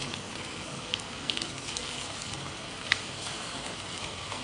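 Hot oil sizzling steadily as batter-coated chicken pieces deep-fry in a pan, with a few sharp pops and crackles, the loudest about three seconds in.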